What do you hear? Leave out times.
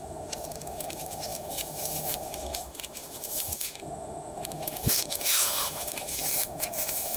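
Slime being handled by hand: pink store-bought slime stretched, torn and pulled out of its cup, giving sticky crackling and many small clicks.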